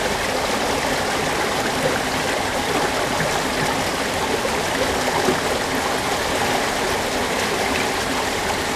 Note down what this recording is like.
Mill race ... Caudwell Mill ... Rowsley ... lavalier mics clipped to clothes pegs ... fastened to sandwich box ...